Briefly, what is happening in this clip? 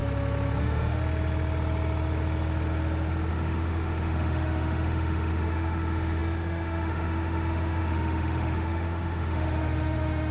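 Massey Ferguson 260 tractor's three-cylinder diesel engine running steadily while the tractor is driven.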